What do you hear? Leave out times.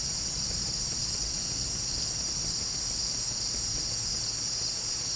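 Night insect chorus: crickets trilling steadily in a high, continuous band.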